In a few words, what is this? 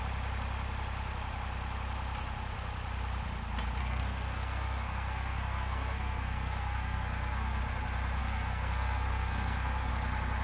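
tractor engine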